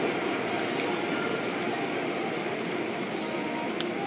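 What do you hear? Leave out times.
Automatic car wash tunnel running: a steady rushing noise of rotating brushes and water spray, heard through glass viewing windows, with scattered light clicks.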